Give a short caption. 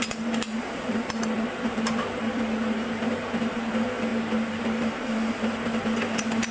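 Steady machine hum and hiss from the workshop, with a few sharp metallic clinks of steel spanners being handled and set down on a steel bar and bench.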